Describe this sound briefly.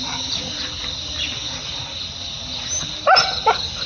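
Young dogs giving short yelping cries that fall in pitch as they greet the person.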